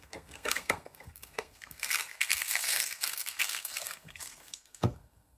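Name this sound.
plastic packaging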